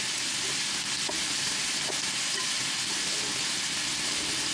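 Seasoned, deboned chicken thighs sizzling steadily in a hot pan, with a few small pops.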